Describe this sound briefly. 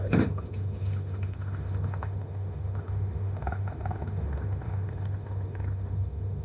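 A clear plastic bottom-dispensing tea maker is handled.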